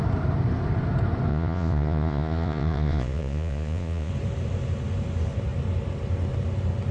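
A motor vehicle's engine running steadily with a low rumble. Its higher-pitched noise drops away a little under three and a half seconds in, while the low rumble carries on.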